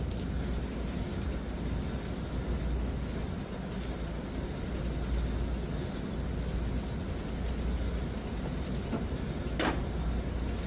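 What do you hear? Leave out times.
Steady low rumble of outdoor background noise, with a few small clicks from hand work on the wiring of a motor starter in an electrical control panel.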